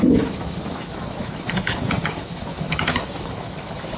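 Computer keyboard typing: a few sharp key clicks in two small clusters, about two and three seconds in. A brief low sound comes just after the start.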